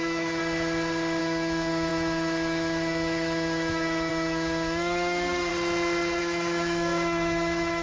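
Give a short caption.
HobbyKing Swampdawg RC airboat's electric motor and air propeller running.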